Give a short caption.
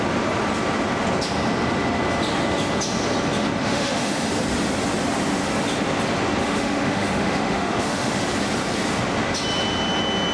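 Automatic bag-packing line running: a steady, loud machinery and conveyor noise.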